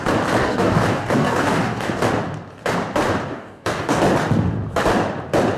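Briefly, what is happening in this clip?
Firecrackers exploding on the ground in a rapid, continuous barrage of bangs and crackles.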